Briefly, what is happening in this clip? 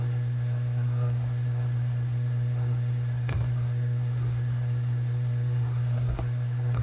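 Steady low electrical hum throughout.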